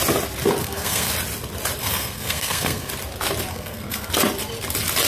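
Metallic foil gift wrap being torn open and crumpled by hand, in irregular crinkling rustles and crackles.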